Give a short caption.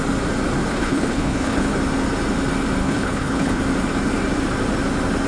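Steady low hum and hiss of a car's cabin with the car standing still, an even background with no sharp events.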